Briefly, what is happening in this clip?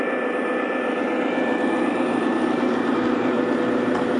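O scale model freight train running on its track: a steady rumble and hum of wheels on rail and motors.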